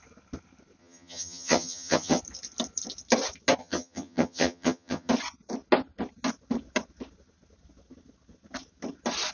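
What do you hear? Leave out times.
Sliced almonds, cashews and pistachios frying with whole spices in hot oil in a pan.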